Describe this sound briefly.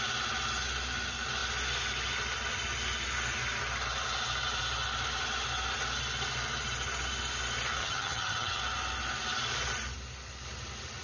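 A belt grinder running with a steel splitting-axe head pressed against its belt, a steady grinding that throws sparks as the bevel is ground.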